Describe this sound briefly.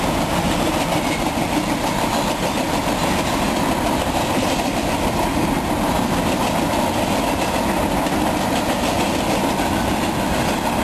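Freight train passing at speed.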